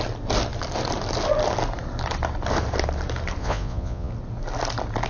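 Plastic wrap crinkling around a bamboo sushi mat as hands roll it up and press it tight to shape a sushi roll, in soft, irregular crackles.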